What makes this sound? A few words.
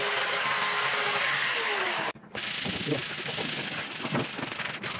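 sanding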